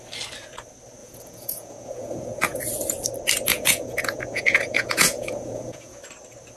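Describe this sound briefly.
Small plastic slime-topping containers being handled and opened.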